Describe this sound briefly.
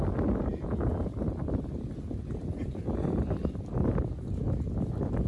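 Wind buffeting the microphone: a loud, low rumble that surges and eases in gusts.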